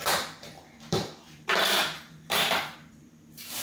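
Handling noise from beauty products and their packaging being moved about on a table: about five short rustling, clattering bursts with quiet gaps between them.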